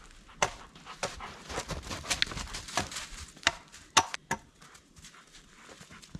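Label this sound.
knocks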